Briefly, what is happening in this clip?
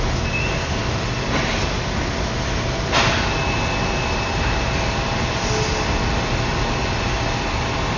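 Steady mechanical drone and hiss of running workshop machinery and ventilation, with a couple of thin steady whines.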